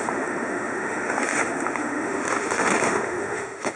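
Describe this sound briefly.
Plastic food pouch rustling.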